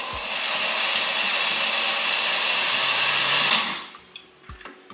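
Oster countertop blender motor running for about four seconds, then switched off, winding down. It is churning a thick, nearly solid mix of grated carrot, ground almonds, eggs and Greek yogurt that is too dry to blend without adding milk.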